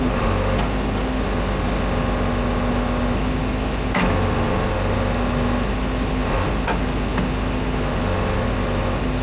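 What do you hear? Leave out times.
John Deere backhoe loader's diesel engine running steadily, its pitch stepping up and down as the backhoe boom is worked. A few sharp knocks ring out over it.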